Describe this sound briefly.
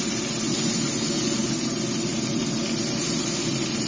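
Steaks sizzling on hot grill grates.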